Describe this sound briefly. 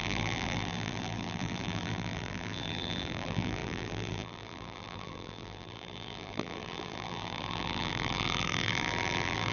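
Town-street traffic: motorcycles and cars passing, with a few short vehicle horn toots.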